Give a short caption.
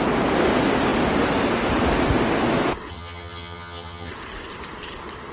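Floodwater rushing down a street in a torrent, a loud, dense, steady rush.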